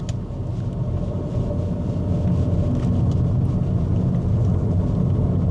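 Car interior road noise: a steady low tyre-and-road rumble from driving over patched, uneven asphalt, growing a little louder, with a few faint clicks.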